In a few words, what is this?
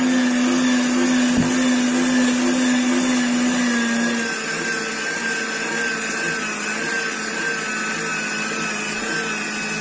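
meat grinder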